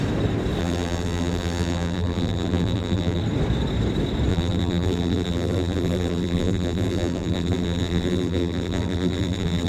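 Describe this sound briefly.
Freight train of loaded hopper cars rolling past at close range: a steady rumble and rattle of steel wheels on rail.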